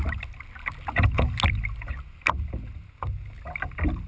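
Water splashing and slapping against a kiteboard as it skims the surface, in irregular sharp hits over a constant low rumble of wind and water buffeting the board-mounted camera.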